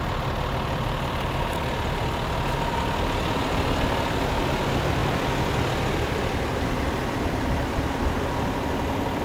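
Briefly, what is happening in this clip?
Heavy diesel truck engine idling steadily.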